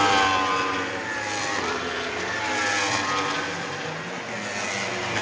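1000 cc superstock racing motorcycles passing on track, each engine's pitch falling as it goes by.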